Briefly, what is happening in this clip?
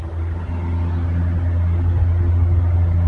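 Cessna 172 floatplane's piston engine and propeller at full takeoff power during the takeoff run.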